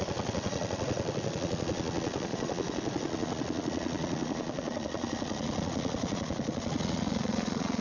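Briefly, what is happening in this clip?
Boeing CH-47 Chinook tandem-rotor helicopter running with its rotors turning, the rapid rotor chop under a high, steady turbine whine.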